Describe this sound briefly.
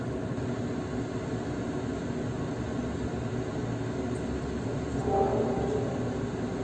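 Steady rushing noise of water spinach being stir-fried in a wok on an induction hob.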